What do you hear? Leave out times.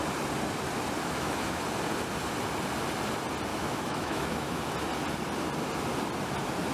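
Muddy flash-flood water in an arroyo, rushing and churning out of concrete box culverts: a loud, steady rush of turbulent water.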